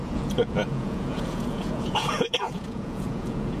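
A man coughing and clearing his throat, with one sharp cough about halfway through, as powdery chicken seasoning catches in his throat.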